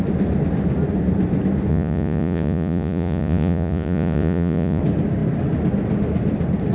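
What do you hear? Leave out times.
MBTA Red Line subway car running at speed through a tunnel, heard from inside the car: a steady, even rumble of wheels on rails and the car's motors.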